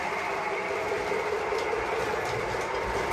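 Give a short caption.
Lionel O-gauge model train of boxcars rolling past on three-rail tinplate track: a steady rumble of metal wheels on the rails, with a few faint clicks.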